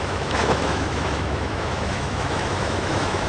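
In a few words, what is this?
waves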